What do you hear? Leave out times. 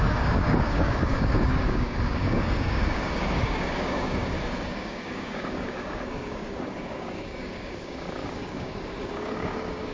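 RFN Rally Pro electric dirt bike's motor whining, its pitch rising and falling as the bike speeds up and slows, over wind rushing on the microphone that grows louder with speed.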